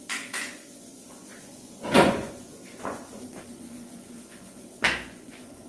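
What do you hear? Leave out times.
Footsteps on stairs and the clacks of a wooden door being unlatched and opened.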